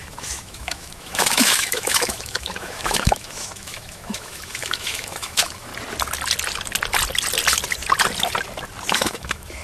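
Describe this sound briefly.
Hands sloshing and groping in muddy water inside a small hole, with irregular wet splashes.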